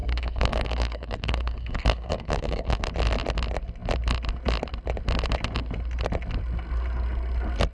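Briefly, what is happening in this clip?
A YT Capra 27.5 mountain bike descending a rough dirt downhill trail, heard from a GoPro mounted on the bike: constant wind rumble on the microphone, tyres rolling and skidding over dirt and rocks, and frequent rattles and knocks from the chain and frame over bumps.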